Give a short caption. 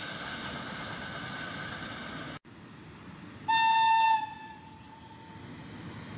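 Freight train wagons rolling past close by, wheels clattering over the rail joints.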